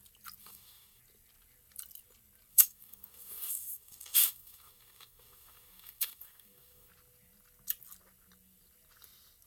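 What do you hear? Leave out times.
Close-up chewing of pan-fried chicken dumplings, with wet mouth smacks and clicks.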